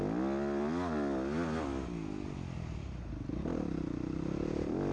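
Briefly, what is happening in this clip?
Motocross bike engine heard from the rider's onboard camera, revving up and dropping back again and again as it is ridden hard around a dirt track.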